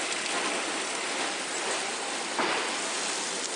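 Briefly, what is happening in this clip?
Liquid poured into a large hot paella pan of frying onions, hissing and sizzling loudly as it boils off, while a wooden spoon stirs the pan.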